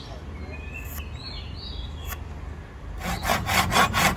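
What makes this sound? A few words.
hand saw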